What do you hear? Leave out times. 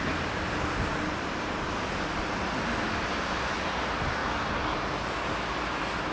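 Jet engines of a Boeing 777-300, Rolls-Royce Trent 800s, running at taxi thrust as the airliner taxis: a steady, even jet noise.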